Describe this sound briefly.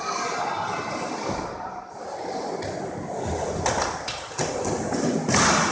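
A skateboard rolling on a wooden ramp: a continuous rumble of the wheels, broken by thuds from the board.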